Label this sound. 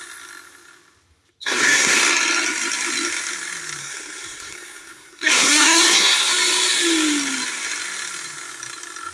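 blender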